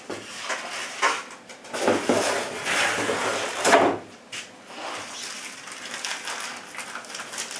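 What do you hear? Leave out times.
Plastic packaging crinkling and rustling, and a cardboard box being handled, as an air rifle and its parts are unpacked, with a couple of knocks of items set down.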